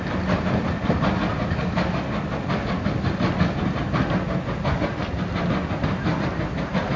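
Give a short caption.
Passenger coaches of a departing steam-hauled train rolling away along the line, wheels clicking steadily over the rail joints over a continuous hiss.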